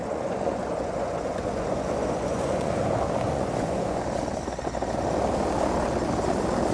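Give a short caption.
Off-road 4x4 engine running and revving in three short surges.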